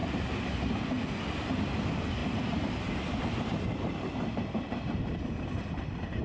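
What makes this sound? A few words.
freight train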